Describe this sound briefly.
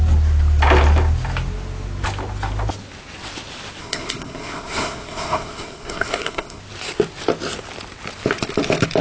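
A rag rubbing and scrubbing the inside of a plastic car airbox housing, with rustling and scraping.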